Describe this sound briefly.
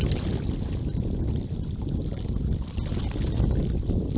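Seawater splashing and sloshing against a camera held at the surface by a swimmer, over a heavy, steady rumble of wind on the microphone, with occasional louder splashes.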